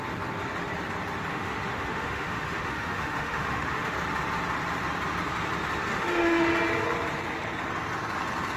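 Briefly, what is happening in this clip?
Steady rumble of idling engines and street traffic, with two blasts of a horn sounding several pitches at once: a short blast.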